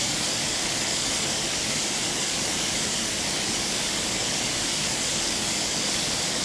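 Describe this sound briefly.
Waterfall plunging into a deep pool: a steady, unbroken rush of falling water.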